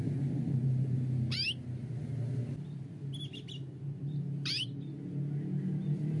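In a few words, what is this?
canary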